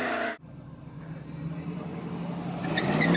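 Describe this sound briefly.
A Chrysler doing a burnout, its engine revving hard up and down over spinning tyres.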